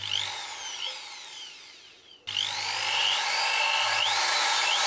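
DCA 13 mm, 500 W corded impact drill running with no load. It starts suddenly and winds down over about two seconds as the trigger is let go, then is switched on again about halfway through and runs steadily.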